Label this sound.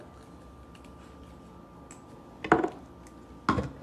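water bottle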